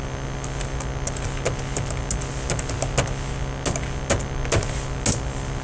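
Computer keyboard being typed on as a password is entered: a string of irregular key clicks, the louder ones coming near the end and the sharpest about five seconds in.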